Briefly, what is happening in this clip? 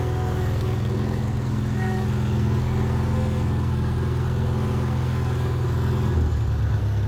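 International Cub Cadet 782 garden tractor engine running steadily, with a higher whine over it that wavers slightly.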